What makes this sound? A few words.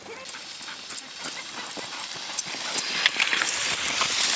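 dog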